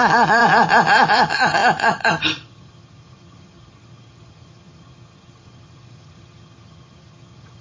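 A loud pitched sound warbling rapidly up and down, about five wobbles a second, for nearly three seconds before it cuts off; after it only a faint steady low hum remains.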